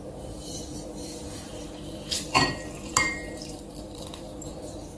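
Two faint metallic clinks a little after two seconds in as a metal hand-held lemon squeezer is handled over a ceramic cup; otherwise near silence.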